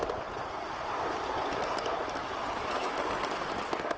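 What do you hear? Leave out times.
Ride-on miniature railway locomotive and train rolling along the track: a steady running noise of wheels on rail.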